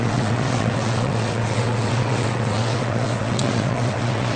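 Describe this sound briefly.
Felt whiteboard eraser rubbing across a whiteboard in quick repeated wiping strokes, over a steady low hum.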